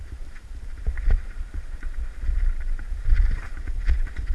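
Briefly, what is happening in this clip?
A mountain bike running fast down a rough, rocky dirt trail, heard from a helmet camera: steady rumble and rattle from the tyres and frame, with wind buffeting the microphone.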